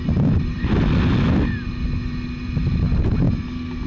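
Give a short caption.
Romet Ogar 200 moped's single-cylinder two-stroke Jawa 223 engine running under way, heard from the rider's camera.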